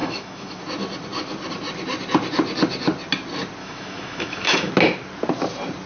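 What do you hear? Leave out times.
A hand tool scraping and rasping at the wood inside the blade opening of a Japanese plane block, in strokes that come in two long stretches, with several sharp knocks between them.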